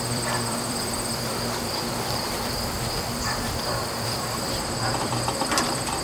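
Steady trilling of insects, like crickets, over a low steady hum, with a couple of faint clicks near the end.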